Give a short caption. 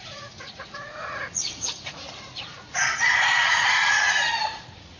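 Chickens: a rooster crowing.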